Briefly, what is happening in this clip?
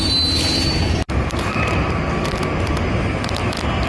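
Amtrak Superliner passenger train rolling slowly past along the platform, with a low rumble and a faint, high, steady squeal.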